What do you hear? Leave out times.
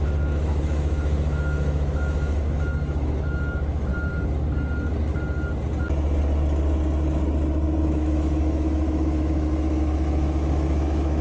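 Sakai SV520DF single-drum vibratory road roller running on gravel base, a loud, steady, deep rumble.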